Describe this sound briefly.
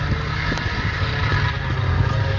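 Snowmobile engine running steadily.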